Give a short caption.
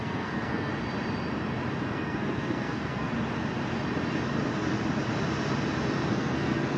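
Canadian Pacific freight train passing, its GE diesel locomotive running under power with tank cars rolling over the rails, growing steadily louder as it comes closer.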